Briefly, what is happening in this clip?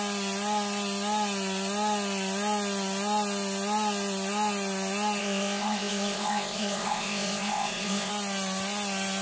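Stihl two-stroke chainsaw running at high revs while rip-cutting lengthwise along a log, its pitch wavering slightly under load.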